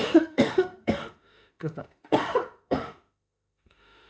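A person coughing in a fit: about six short coughs in two quick runs over roughly three seconds.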